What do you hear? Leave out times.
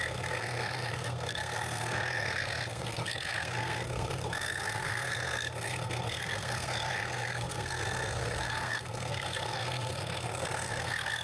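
Scroll saw running steadily, its fine blade cutting through a double-stacked wooden blank.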